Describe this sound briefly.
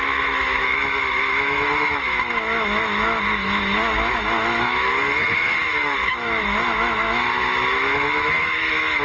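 Open-wheel race car's engine heard onboard while lapping.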